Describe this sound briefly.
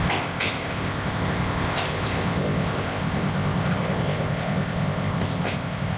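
Single-car KiHa 120 diesel railcar moving slowly through the station.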